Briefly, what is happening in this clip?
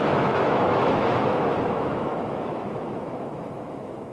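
Subway train running past a station platform, its wheels clacking over the rail joints.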